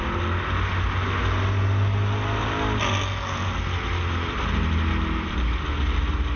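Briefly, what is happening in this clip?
Street stock Camaro race car's engine at racing pace, heard from inside the car.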